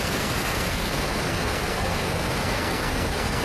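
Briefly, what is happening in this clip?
Massive floodwater pouring over a large concrete dam's overflowing spillway: a loud, steady rush of falling water that does not let up.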